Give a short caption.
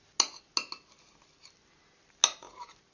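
Metal spoon clinking against a ceramic plate while scooping cake.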